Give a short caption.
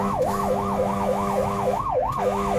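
Fire engine's siren heard from inside the cab.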